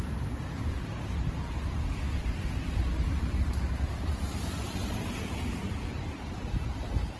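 Street ambience on a rain-wet street: a steady hiss of traffic on the wet road, swelling a little midway, over low wind rumble on the microphone.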